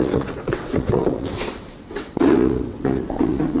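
A cardboard gift box and its wrapping being handled and opened: irregular rustling with a few light knocks, and a spoken word near the end.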